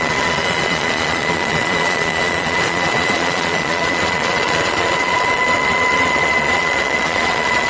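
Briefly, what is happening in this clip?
MH-60S Sea Hawk helicopter in flight, heard from aboard: a steady loud rush of rotor and engine noise with a constant high whine running through it.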